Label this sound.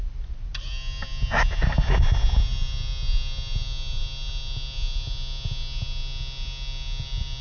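bilge pump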